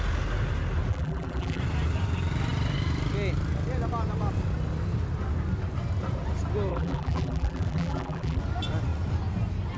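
Busy street ambience: scattered voices of a roadside crowd over a steady low rumble, which eases a little about halfway through.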